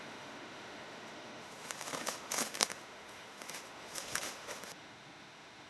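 Dry twigs and dead leaves crackling and snapping as someone moves through dry undergrowth: a run of sharp crackles starting about one and a half seconds in and lasting about three seconds, over a steady faint hiss.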